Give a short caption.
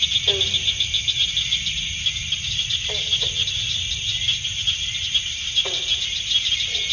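Dense, steady insect trilling, like a night chorus of crickets.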